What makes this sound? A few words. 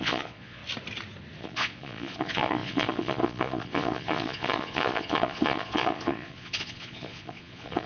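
hand tools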